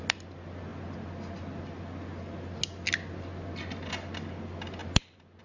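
Sharp metal clicks from a Leatherman Bond multi-tool being handled, its implements snapping open and shut. There is a single click, then a pair about three seconds in, a run of lighter clicks, and a loud snap about five seconds in, over a steady low hum.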